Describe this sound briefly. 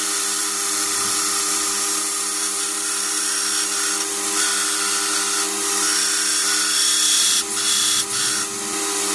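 Electric power tool running steadily, working a steel blade blank down to its profile, with the noise of tool on metal coming and going over a steady motor hum.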